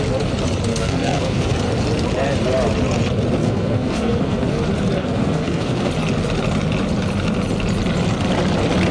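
Indistinct voices over a steady, loud background din, with no clear words and no single event standing out.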